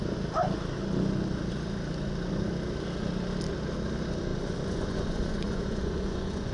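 Euro Motor Marvel 130i scooter running at a steady cruise with road noise, picked up by the bike's action camera. A brief squeak about half a second in; the sound cuts off suddenly near the end as the recording stops.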